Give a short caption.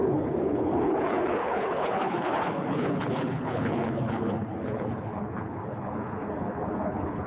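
F-16 fighter jet's engine roaring continuously as it flies display manoeuvres overhead, with a sweeping, swirling tone as its distance changes.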